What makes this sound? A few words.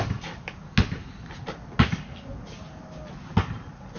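thuds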